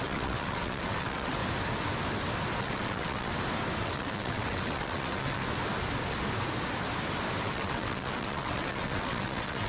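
Steady rushing of flowing water, an unbroken even noise with no change.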